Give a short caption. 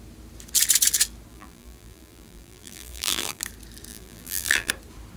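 Sprinkles rattling in a small plastic container as it is opened and shaken out over a bowl of slime, in three short bursts.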